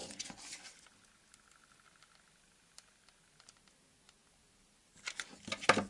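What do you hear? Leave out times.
Hands handling and pressing foamiran (thin foam) petals on a flower while gluing them on: faint rustles and small clicks.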